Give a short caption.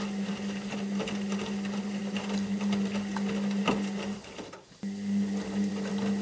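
Washing machine running: a steady motor hum with faint ticking.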